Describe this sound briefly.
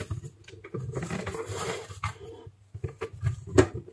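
Screwdriver scraping and grinding in the corroded, stuck screws of a plastic steam iron housing, with clicks and knocks of the plastic shell being handled.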